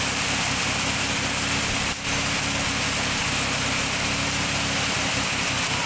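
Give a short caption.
Heavy rain pouring steadily.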